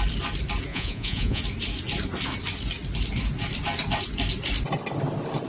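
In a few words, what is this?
paint brush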